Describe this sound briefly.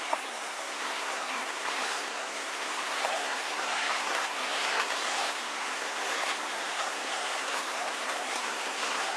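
Water lapping against a surface with rain falling: a steady hiss of water broken by irregular small splashing laps.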